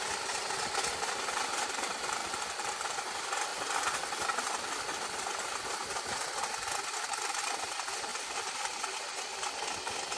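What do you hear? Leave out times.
Pedal rail bike's steel wheels rolling along the railway track.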